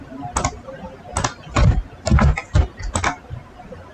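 Computer keyboard keys pressed in an irregular run of about a dozen short clicks, some with a dull thud, as keyboard shortcuts are typed.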